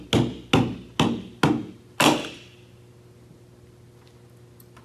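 A plastic Buzz Lightyear action figure knocked down on a tabletop six times as it is hopped along, each knock a little under half a second after the last and followed by a brief ring; the last knock is the loudest. Then faint room tone.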